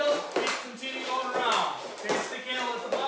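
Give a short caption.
Hockey stick blade and puck clacking on a tiled floor in quick, irregular taps as the puck is stickhandled around a stick, with a man talking over it.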